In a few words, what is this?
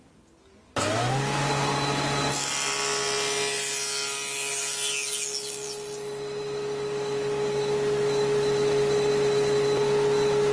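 table saw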